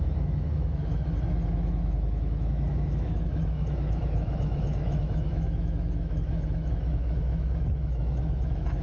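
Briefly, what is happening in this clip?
Harley-Davidson Street Glide Special's Milwaukee-Eight 114 V-twin running at a steady low idle rumble as the bike rolls slowly along.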